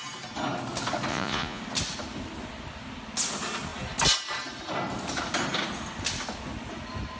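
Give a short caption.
Automatic round bar chamfering machine running with a steady hum.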